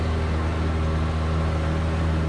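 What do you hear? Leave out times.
Polaris RZR side-by-side engine running at a steady, held speed under a constant rushing noise.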